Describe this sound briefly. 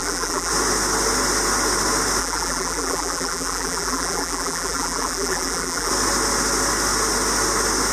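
Steady, unchanging hiss with a constant low hum beneath it.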